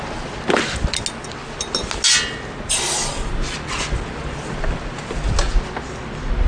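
Metal tools and parts being handled on a workbench: scattered clinks and knocks, with one sharp, loud clank about two seconds in.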